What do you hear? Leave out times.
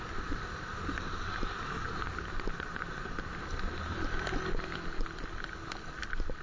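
Steady rain.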